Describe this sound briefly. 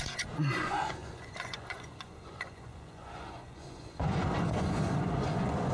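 A screwdriver and pry bar click, scrape and rattle against the spring retainer of an NV4500 shifter stub as the spring is forced down and the retainer is twisted. The clicks come irregularly.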